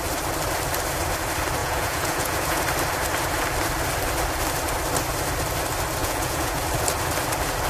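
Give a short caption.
Steady blizzard wind noise, an even rushing that never lets up, with a few faint sharp clicks scattered through it.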